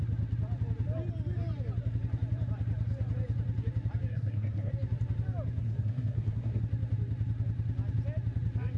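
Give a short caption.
Suzuki sport motorcycle idling steadily.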